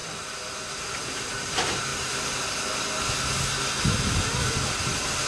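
Steam tank locomotive hissing steam at a platform, the hiss growing gradually louder, with one sharp click about one and a half seconds in.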